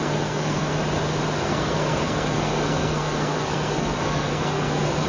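Motorcycle at steady road speed: continuous wind rush over the microphone with a steady low engine drone underneath.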